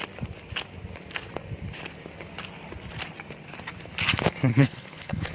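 Footsteps on a dry dirt path, irregular and fairly quiet, with a brief voice sound about four and a half seconds in.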